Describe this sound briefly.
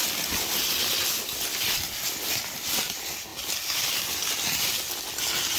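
Footsteps crunching through dry fall leaves and brush at a steady walking pace.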